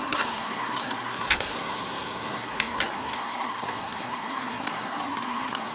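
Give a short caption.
Shrimp frying in oil in a small frying pan, a steady sizzle, with a spoon scraping and clicking against the pan a handful of times.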